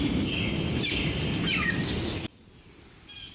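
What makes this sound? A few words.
bird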